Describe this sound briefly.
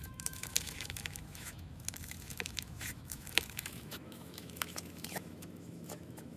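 Floam slime, slime packed with foam beads, crackling and popping as fingers press and knead it in a plastic tub.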